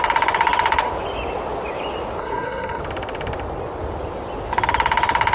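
A mouth-blown call sounding two rapid rattling trills, each about a second and a half long, the first ending about a second in and the second starting near the end, with a fainter trill between them.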